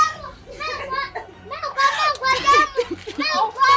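A child shouting and crying in protest at being pulled away, in a high-pitched voice broken into short bursts.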